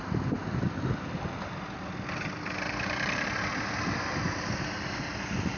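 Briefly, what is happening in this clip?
Road vehicles passing on a hairpin bend.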